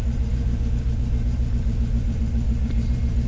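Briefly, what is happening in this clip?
BMW M62 V8 engine running just after starting, on its first start since the timing chain guide and valley pan gasket replacement. It idles steadily.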